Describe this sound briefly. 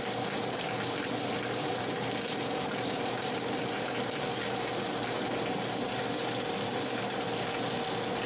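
Heavy rain falling steadily, with scattered sharp drips from leaky gutters.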